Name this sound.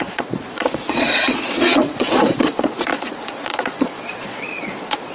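hand tools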